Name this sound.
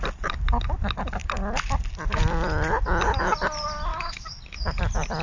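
chicken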